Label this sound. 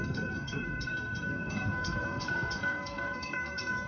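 crossing bell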